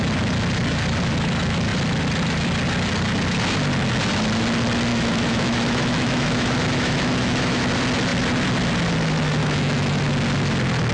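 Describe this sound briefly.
24-litre Napier Lion W12 aero engine of the Napier-Bentley running loud through open stub exhausts, revved while standing.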